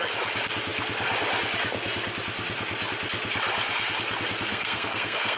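Creek water sloshing and splashing around legs wading through it, with a bigger splash about four seconds in as a man climbs out onto the bank. A steady low, evenly pulsing drone runs underneath.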